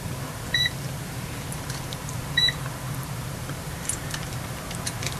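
AstroAI M4KOR multimeter's beeper giving two short, high chirps about two seconds apart as the test probes touch across a Schottky diode in diode-test mode; the meter chirps on contact and then shows the diode's forward voltage. Faint clicks of the probe tips follow.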